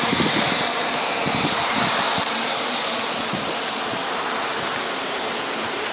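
Steady rushing vehicle noise on a wet road as a stopped SUV pulls away, with a few soft knocks in the first two seconds.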